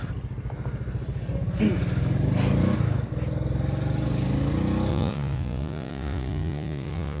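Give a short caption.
Motor vehicle engines running on the road.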